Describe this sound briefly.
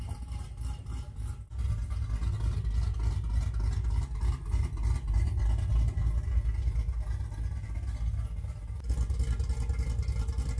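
Chevrolet Silverado pickup's engine idling with a deep, steady exhaust rumble.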